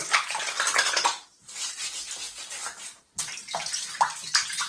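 Water splashing at a sink as the face is washed with a shampoo bar before shaving, in three stretches broken by short pauses.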